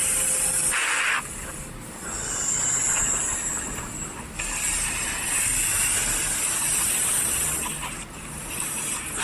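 Hissing in a cat-and-snake standoff: long airy hisses that swell and fade in stretches of two to three seconds, with a short, sharper hiss a little under a second in.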